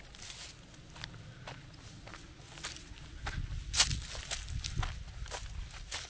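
Footsteps on dry leaves and cut twigs of logging debris, sparse at first, then louder and more frequent from about halfway.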